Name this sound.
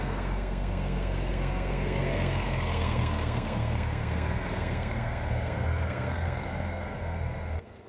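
bus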